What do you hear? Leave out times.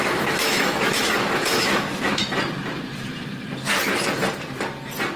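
Blacksmith's hammer striking steel on an anvil: a steady run of blows, a few single blows, a pause.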